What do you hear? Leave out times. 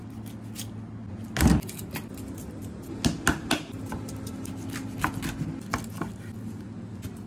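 Knife blade chopping through fish and striking a wooden cutting board, a long run of sharp knocks at irregular intervals, as a large fish is cut into steaks.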